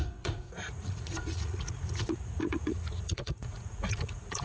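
Click-type torque wrench tightening hub bearing bolts: a series of sharp metallic clicks, several in quick pairs, as the wrench breaks over twice at each bolt, the sign that the set torque is reached.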